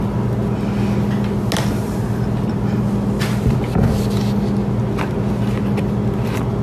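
A few light clicks and knocks of food being handled and added to a dish, the loudest about four seconds in, over a steady low hum.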